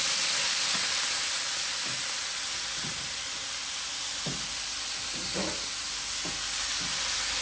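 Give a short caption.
Pieces of smoked duck sizzling steadily in oil in a large aluminium pot over a wood fire.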